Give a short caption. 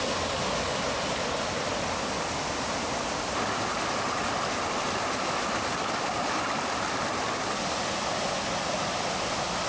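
Mountain stream rushing over boulders in small cascades: a steady, loud rush of water. It shifts a little in tone and level a few times.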